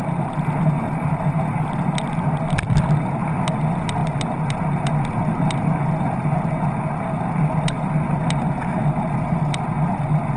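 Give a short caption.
Steady wind and road rumble on a handlebar-mounted camera as a bicycle rolls along a road, with a couple of sharp knocks from bumps.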